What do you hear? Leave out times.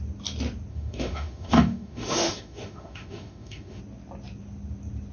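Close-miked eating sounds: chewing and biting, with scattered small clicks and wet smacks, as fried chicken wings and noodles are eaten.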